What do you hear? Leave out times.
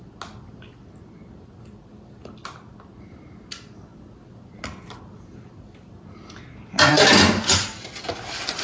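A few faint clicks of a spoon against a plastic cup as salsa is scooped into a bowl of beaten eggs.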